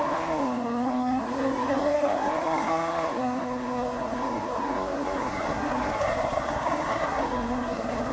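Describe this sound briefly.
Stock exhaust of a BMW 335i's twin-turbo straight-six, heard at the tailpipe.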